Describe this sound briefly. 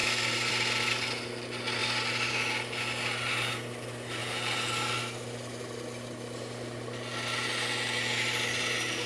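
Bandsaw running with a steady motor hum.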